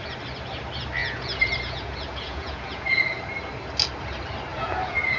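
Birds chirping: a rapid run of short, high, falling notes over the first few seconds, and a few brief whistled notes, over a faint steady low rumble from the departing passenger train. A short sharp click comes about four seconds in.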